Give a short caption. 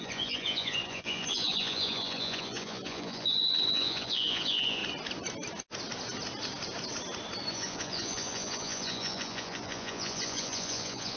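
Great spotted woodpecker nestlings begging from the nest hole.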